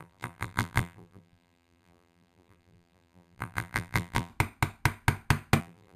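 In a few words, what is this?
tapping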